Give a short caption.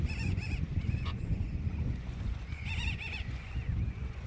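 Seabird calls.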